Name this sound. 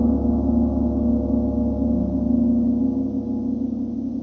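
gong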